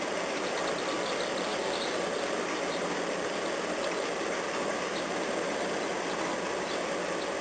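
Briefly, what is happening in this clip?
Lattice-boom crawler crane's engine running steadily while it holds a narrowboat in its lifting straps.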